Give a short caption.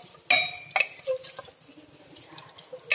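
Wooden spatula stirring keema and peas in a stainless steel pressure cooker, knocking against the pot's sides in a few sharp, ringing clinks.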